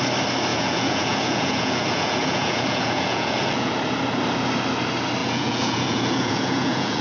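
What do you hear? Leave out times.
Tractor-driven Valasumani paddy thresher running steadily with the tractor engine, a constant hum over a rushing noise as bundles of rice are fed into the threshing drum.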